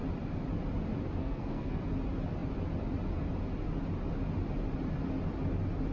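Steady flight-deck noise of an Airbus A380 on final approach, heard inside the cockpit: a constant rush of air with a low, even hum underneath.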